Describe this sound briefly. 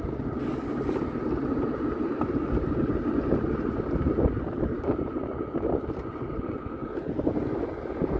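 Wind rushing over the microphone and tyre rumble on rough asphalt while riding an electric scooter.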